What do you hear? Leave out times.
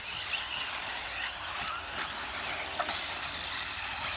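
Electric 1/8-scale off-road RC buggies racing on a dirt track: a rising and falling high whine from their motors over a steady hiss of tyres and dirt, with a few sharp knocks.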